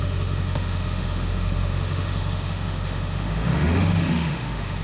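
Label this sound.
diesel engine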